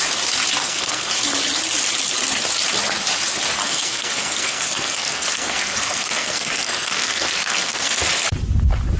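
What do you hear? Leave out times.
Steady rain falling, a dense hiss full of small drop ticks.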